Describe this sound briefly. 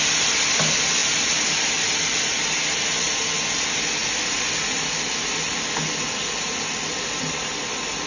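Thick coconut milk sizzling in a hot pan of frying prawns.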